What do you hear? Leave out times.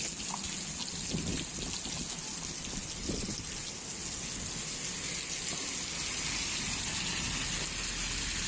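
Heavy rain pouring onto a waterlogged street and its puddles.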